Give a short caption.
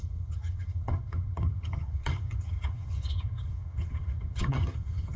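Handling noise of a cordless jigsaw being reassembled: scattered clicks, taps and scratches of plastic housing parts and wires.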